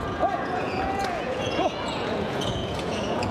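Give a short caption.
Badminton players' court shoes squeaking on a wooden hall floor in short, frequent chirps, mixed with the sharp taps of rackets hitting shuttlecocks from several courts at once, echoing in a large sports hall.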